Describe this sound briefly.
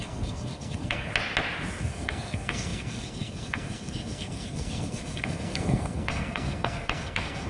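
Chalk writing on a blackboard.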